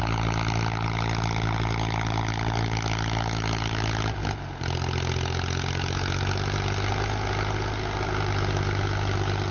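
Powertrac 445 tractor's diesel engine running steadily at high revs under load, pulling an 18-disc harrow through ploughed soil. About halfway through, the sound dips briefly and the engine note shifts slightly, then carries on steadily.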